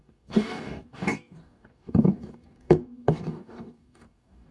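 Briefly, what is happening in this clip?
Glazed ceramic 3D character mugs being set down and shuffled along a shelf: a series of separate clinks and knocks.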